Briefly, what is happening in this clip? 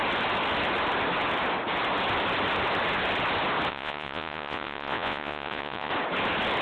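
A long string of firecrackers going off nonstop, the bangs merging into one dense, loud crackle that overloads the recording, with a few brief dips.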